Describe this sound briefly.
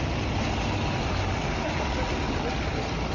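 Snowy city street at night: a steady, loud wash of traffic noise with vehicles passing on the slushy road.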